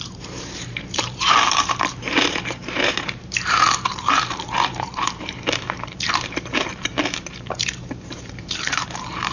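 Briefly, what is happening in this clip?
Close-miked eating of a fresh rice-paper spring roll with shrimp, pork and lettuce: biting and chewing in irregular bursts, with crunching and wet mouth sounds.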